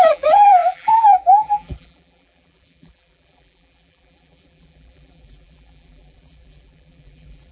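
A string of short, high whining calls from an animal, each bending up and down in pitch, lasting about two seconds.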